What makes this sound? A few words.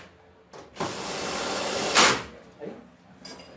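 drill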